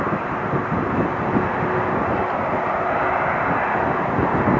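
Boeing 777-200ER airliner's jet engines running as it rolls along the runway: a steady jet noise with a faint steady hum under it.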